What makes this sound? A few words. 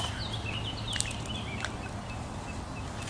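bird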